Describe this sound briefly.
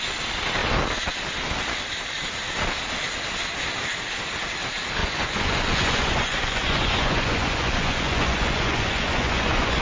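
Plasma cutting torch on a profile cutting machine cutting through steel plate: a steady, loud hiss from the plasma arc and its gas jet.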